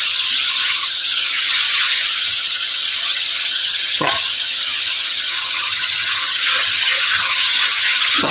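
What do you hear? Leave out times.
Potatoes and peas frying in oily spiced masala with yogurt in a pan, sizzling steadily as they are sautéed (bhuna), while a spatula stirs and scrapes them with light taps.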